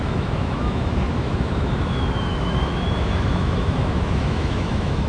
Birds singing, A distant ship whistle